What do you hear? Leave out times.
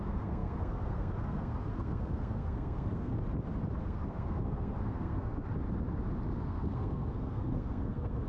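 Steady rush of wind and tyre noise from a car driving at road speed, with wind buffeting the microphone.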